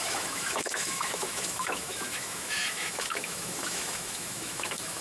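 Canoe being paddled through calm water: quiet paddle strokes with drips, and scattered light knocks and clicks.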